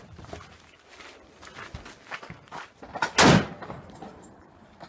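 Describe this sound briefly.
Gunshots from a competitor's firearm.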